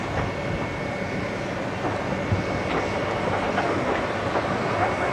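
A small locomotive and its train rolling past, the wheels clicking irregularly over the rail joints under a steady running noise.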